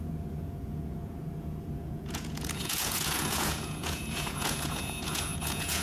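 Crinkling and rustling of a cat toy's fabric cover as a cat paws and pushes at it, starting about two seconds in and lasting some four seconds, a run of quick crackles and clicks. Before that only a faint steady hum.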